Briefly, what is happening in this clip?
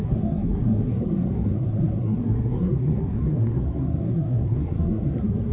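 Steady low rumble of airliner cabin noise, jet engines and rushing airflow heard inside the cabin on the approach to landing.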